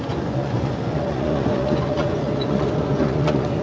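A car driving along: steady engine and road noise with a low hum, a faint steady whine from about halfway through, and a couple of light knocks.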